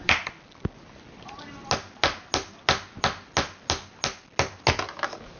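Hard plastic surprise-egg toy capsule knocked against a table: one sharp knock, then after a pause a steady run of about ten sharp knocks, about three a second.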